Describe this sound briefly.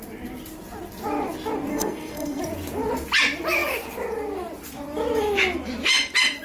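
Chihuahua and toy poodle puppies whining and squeaking in play, their high cries sliding up and down.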